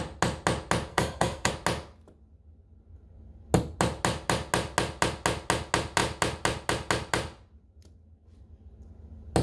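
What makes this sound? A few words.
hammer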